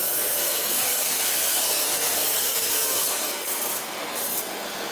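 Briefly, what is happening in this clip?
Abrasive chop saw grinding through steel in a series of loud cuts.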